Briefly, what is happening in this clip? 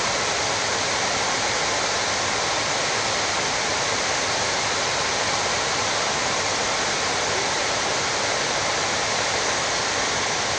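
Steady rush of water cascading down the granite walls of a 9/11 Memorial reflecting pool into the basin.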